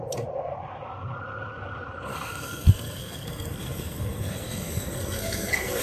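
2020 Kia Sportage cabin blower fan starting up with a rising whine, then a steady rush of air through the vents, run to push air through the evaporator after it has been sprayed with cleaner. A single low thump comes about two and a half seconds in.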